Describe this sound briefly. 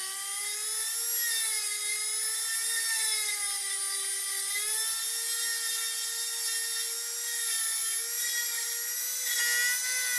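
Dremel rotary tool with a cutoff wheel cutting into the steel frame of a hole punch: a steady high motor whine whose pitch sags each time the wheel is pressed into the metal and recovers as it eases off.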